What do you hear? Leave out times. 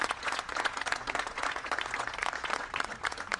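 A small audience applauding.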